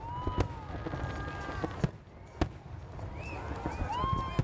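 Aerial fireworks shells bursting in a display, with several sharp bangs over a continuous low rumble and echo.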